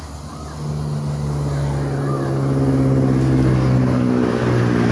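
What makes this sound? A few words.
road traffic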